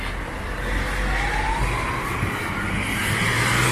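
Road traffic on a city street: a steady rumble of car engines and tyres. A faint thin tone rises above it partway through, then falls away near the end.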